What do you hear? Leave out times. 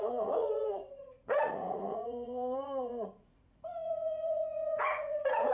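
A woman and a black German Shepherd howling together: a run of long howls, each sliding slowly down in pitch, with short breaks between them and two voices overlapping at times.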